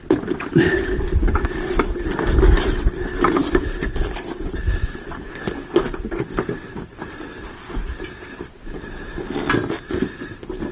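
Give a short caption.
A drain-jetting machine running steadily, with irregular knocks and clatter of hoses and fittings being handled.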